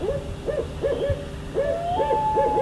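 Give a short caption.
Owls hooting.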